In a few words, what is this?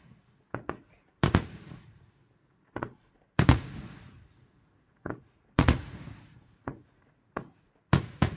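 fireworks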